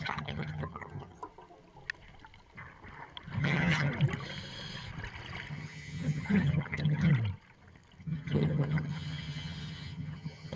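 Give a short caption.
Scuba diver breathing through a regulator underwater.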